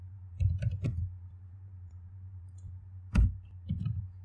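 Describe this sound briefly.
Typing on a computer keyboard.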